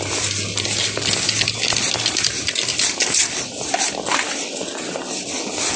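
Footsteps and a Lufkin measuring wheel rolling over dry, dead grass and leaves: a crisp crunching and crackling with many small irregular clicks. The sharpest click comes about three seconds in.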